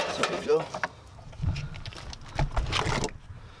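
Handling noise from a loose car wiring harness being worked into the dash area: scattered clicks and knocks, with a couple of dull thumps in the second half and a brief murmur of voice near the start.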